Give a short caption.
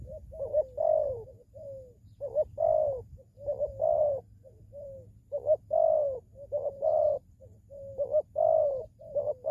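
Decoy spotted dove cooing over and over.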